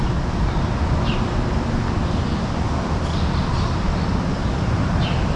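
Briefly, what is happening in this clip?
Wind buffeting the microphone as a steady low rumble, with a bird giving a few short, high, falling chirps.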